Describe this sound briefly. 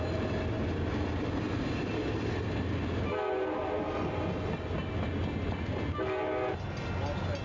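Amtrak diesel passenger train rolling by, its chord horn sounding about six long blasts with short gaps over the steady low rumble of the locomotive and passing cars.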